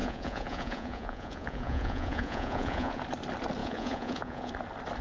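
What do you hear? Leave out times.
Wind rumbling on the microphone over the road and tyre noise of a moving e-bike, with scattered small rattles and knocks.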